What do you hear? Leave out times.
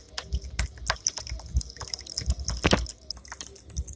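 Water from a bamboo spout trickling and splashing into a small tabletop fountain's basin and over a little bamboo water wheel: a steady run of irregular drips and splashes.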